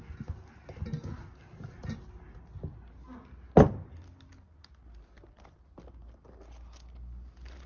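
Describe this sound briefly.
Food-preparation handling sounds: scattered knocks and thumps as raw lamb is handled in an enamel bowl and peppers and aubergines are picked up and gathered into a bowl.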